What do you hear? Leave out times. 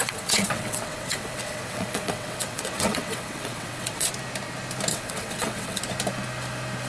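Gloved hands handling the wooden doors and metal turn-button latches of hive compartments in a bee house: scattered clicks and knocks.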